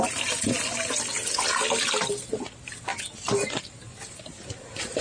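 Hot water pouring from a steel pot into an aluminium kadai of ghee-fried pineapple, a steady splashing pour that stops about two seconds in. A few sharp knocks of the wooden spatula against the pan come through the pour and the quieter stretch after it.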